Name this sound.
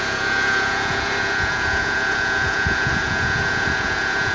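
car engine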